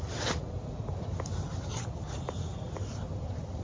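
Binoculars being put away into a fabric chest-harness case: a short rasp of the case's closure about half a second in, then a few small clicks and rubs of fabric and gear.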